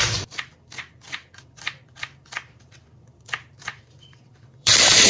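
Kitchen knife cutting a yellow onion on a wooden cutting board: about a dozen sharp chops, roughly three a second with a short pause, then they stop. Near the end, turkey Italian sausages frying in an oiled pan cut in suddenly with a loud sizzle.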